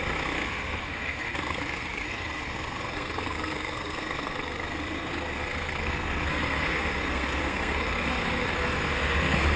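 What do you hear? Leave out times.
Four-stroke kart engine running at speed, heard from an onboard camera on the kart, the sound swelling and easing as it goes.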